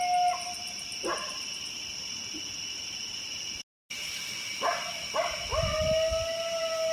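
A canine howling: a long howl held at one pitch that breaks off about half a second in, a short sharp yelp, then, after a brief total dropout, two more yelps and a second long howl that slowly falls in pitch. A steady high-pitched drone runs behind it.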